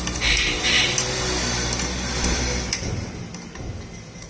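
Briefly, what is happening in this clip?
Ring spanner working the mounting bolt of a motorcycle's stock engine guard loose: scattered light metal clicks and ticks with a couple of short scrapes.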